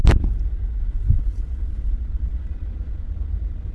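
Printed cotton suit fabric shaken out and unfolded, with one sharp swish of cloth just after the start, over a steady low rumble.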